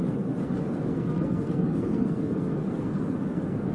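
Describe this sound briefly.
Steady engine and road noise of a small car, heard from inside the cabin while driving. The noise dies down as the car slows in traffic.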